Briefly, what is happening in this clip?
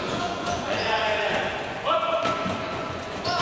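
Futsal game in a large echoing hall: players shouting to each other and the ball being kicked and bouncing on the hard wooden court. One short, high whistle blast sounds late on.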